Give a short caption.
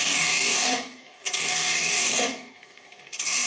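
A turning tool cutting the outside of a segmented wooden bowl spinning on a wood lathe, in five passes with short pauses between them, over the lathe's steady running.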